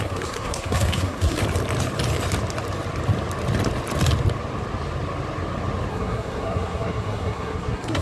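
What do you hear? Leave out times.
Lumps of edible clay clicking and knocking against each other as they are picked up and turned over by hand, in clusters, over a steady low rumble.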